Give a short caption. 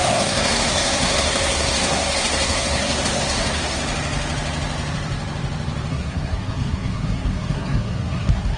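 1959 Chevrolet Apache's 235 straight-six idling steadily.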